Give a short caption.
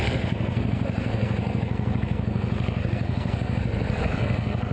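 Motorcycle engine idling steadily.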